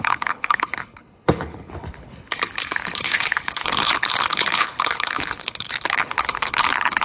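Aerosol can of primer being shaken, its mixing ball rattling rapidly, with a short pause and a sharp click about one and a half seconds in.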